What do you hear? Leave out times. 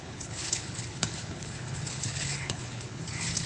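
Rice being scraped off a metal tray with a long metal ladle and tipped into a steaming daig, the grains sliding and pattering into the pot, with sharp clinks of the ladle against the tray and pot rim now and then.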